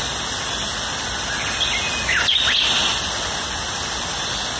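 A bird gives a short cluster of quick chirps, sweeping sharply down in pitch, about halfway through, over faint outdoor hiss.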